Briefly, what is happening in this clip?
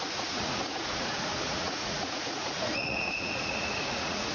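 Swimmers' front-crawl strokes and kicks splashing, with pool water churning in an echoing indoor pool hall, a steady rush of water noise.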